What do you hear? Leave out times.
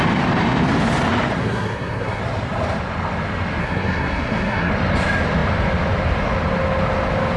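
Electric locomotive-hauled express train passing close at speed: a loud, steady rush and rumble of wheels on rail, with clickety-clack from the coaches.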